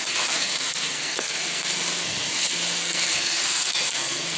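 Footsteps crunching and rustling through dry bamboo leaf litter, with a few scattered sharp snaps and ticks.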